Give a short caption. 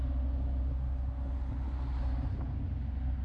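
Heavy diesel construction machinery running steadily, a low, even engine drone.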